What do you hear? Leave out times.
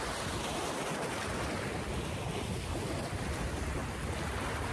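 Small waves breaking and washing up a sandy beach.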